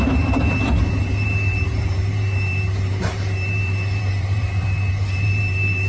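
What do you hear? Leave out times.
Miele W4449 front-loading washing machine washing on its Hygiene 60°C programme.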